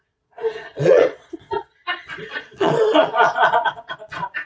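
A man laughing in bursts, starting about half a second in.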